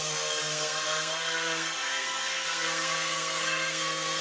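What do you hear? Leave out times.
Cordless DeWalt orbital sander running steadily as it sands the raised letters of a painted wooden sign, abrasive rubbing over wood; the pitch of its motor hum shifts slightly several times.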